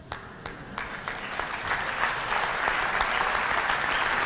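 Audience applauding: a few scattered claps at first, swelling into steady, dense applause by about one and a half seconds in.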